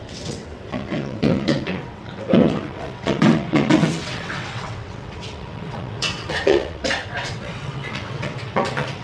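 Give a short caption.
Large metal cooking pots and utensils clattering and knocking irregularly as they are handled on a gas stove.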